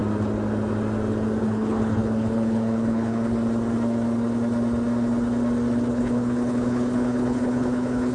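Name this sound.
scooter engine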